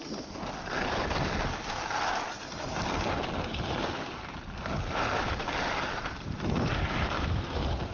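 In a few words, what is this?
wind noise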